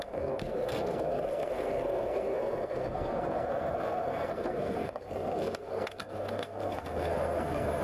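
Skateboard wheels rolling steadily on concrete, a continuous rumble, with several sharp clicks about half a second in and again in the second half.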